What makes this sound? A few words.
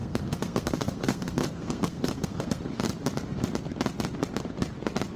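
fireworks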